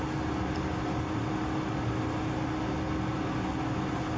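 Steady background hum and hiss with a faint constant tone underneath: room noise with no distinct event.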